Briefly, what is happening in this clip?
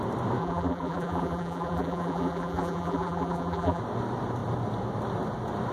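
Steady road noise of a car driving, heard from inside the cabin: a low, even rumble of tyres and engine.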